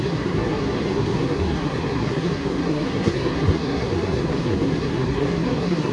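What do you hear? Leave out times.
An Indian Railways express's passenger coaches running past at speed, their wheels rumbling steadily on the rails.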